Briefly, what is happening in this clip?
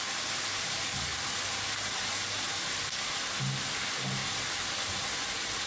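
Chicken wings frying in oil in a wok, a steady sizzling hiss.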